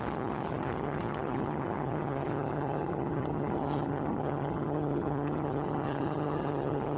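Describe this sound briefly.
Eahora Juliet e-bike's hub motor whining steadily under full throttle.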